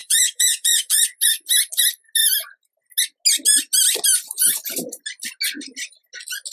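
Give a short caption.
Newborn rodent pups squeaking in the nest.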